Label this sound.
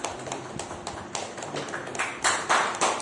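clapping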